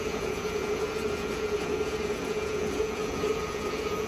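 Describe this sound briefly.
Metal lathe running, its chuck spinning a steel bar while the tool turns it: a steady mechanical drone with a constant whine.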